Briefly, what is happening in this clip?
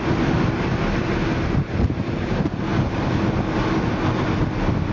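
2012 Mini Cooper S's turbocharged four-cylinder engine heard from inside the cabin at track speed.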